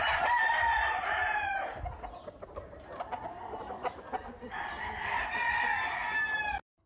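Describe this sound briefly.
Gamefowl roosters crowing again and again, one long crow after another, with the sound breaking off abruptly a few times.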